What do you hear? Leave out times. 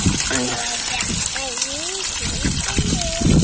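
Creek water running steadily, with faint voices in the background.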